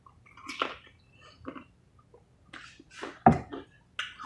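People eating fried chicken: irregular chewing and mouth smacks, a few short sounds a second, the loudest about three and a half seconds in.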